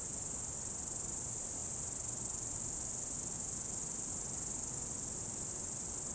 Province of Vladimir - Evening forest.
Cicadas, Dog barking